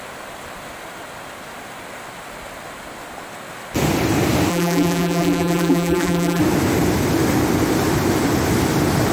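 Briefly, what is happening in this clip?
Muddy flash-flood water rushing, a steady noise of churning water.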